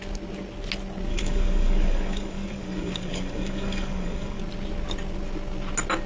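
Scattered light clicks and taps of raw shell-on shrimp being set down on dry glass noodles in a metal pot, with the loudest, a quick double click, about five and a half seconds in. A steady low hum underneath.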